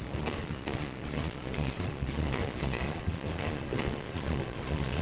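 Indian Railways passenger coaches rolling slowly past, their wheels clattering over the rail joints in a steady rhythm of clacks over a continuous rumble.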